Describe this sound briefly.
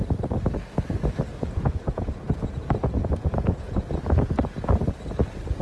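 Car driving on a rough, wet dirt road, heard from inside.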